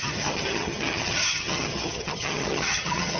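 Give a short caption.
Vertical form-fill-seal packing machine running, with a steady mechanical clatter of many irregular clicks and knocks as it forms, fills and seals snack bags.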